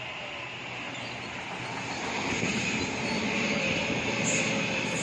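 Sydney Trains B-set (Waratah Series 2) electric train pulling into the platform, its running noise growing steadily louder as it comes alongside. A brief high wheel squeal comes about four seconds in.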